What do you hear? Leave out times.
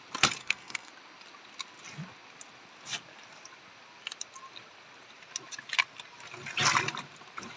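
A wet gill net being pulled and picked off a large mahseer in the bottom of a boat: scattered small rustles, drips and knocks.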